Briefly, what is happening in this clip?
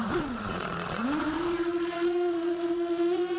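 Brushless motors and propellers of an LHI 220 racing quadcopter whining, as heard from its onboard camera.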